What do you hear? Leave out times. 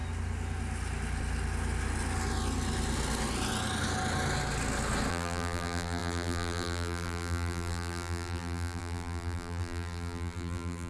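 Two diesel locomotives, an EMD GR12 and an ALCo, approaching with a container train.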